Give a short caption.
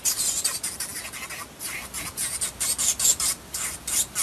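Electric nail drill's bit filing a dip-powder nail: a high rasping hiss in short passes that start and stop.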